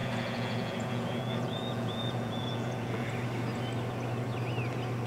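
A steady low hum with faint, short high chirps scattered through it, a cluster of them about one and a half seconds in and again near the end.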